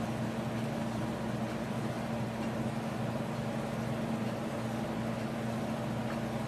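A steady low hum with a light hiss behind it, even throughout with no distinct knocks or clicks.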